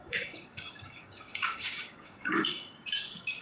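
Metal tools clinking against a steel pipe clamped in a bench pipe vise: several scattered sharp metallic taps, then a louder clank with ringing near the end.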